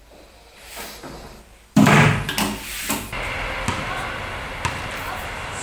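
Wooden suitcase thudding as it is handled: one heavy thump about one and a half seconds in, then a couple of lighter knocks, followed by a steady low hum.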